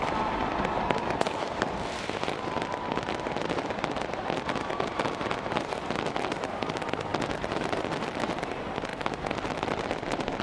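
Fireworks display going off continuously: a dense, unbroken crackle of many small pops and bangs over a steady hiss.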